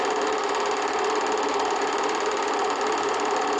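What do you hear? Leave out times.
An 8mm film projector running steadily, a constant mechanical whir.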